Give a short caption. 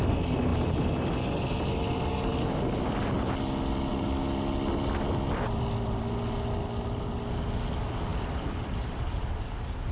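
A vehicle's engine and road noise while driving, with the engine pitch shifting now and then.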